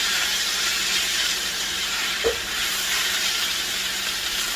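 Seasoned textured soy with onion and pineapple sizzling steadily in a skillet while being stirred with a plastic spatula, with a single sharp knock about halfway through.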